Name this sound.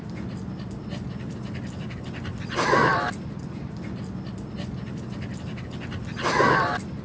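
dog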